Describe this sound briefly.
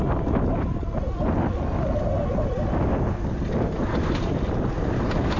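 Steady wind buffeting on the microphone of an electric bike riding off-road, with scattered small clicks and rattles.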